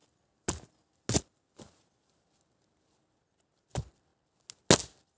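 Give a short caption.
A boot kicking a rotten pine pole.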